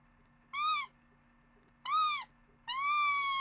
Sound effects > Animals
ANMLCat-Blue Snowball Microphone, CU Kitten, Meow Nicholas Judy TDC
A kitten meowing.